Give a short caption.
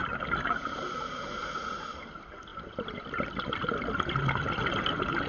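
Scuba regulator breathing heard underwater.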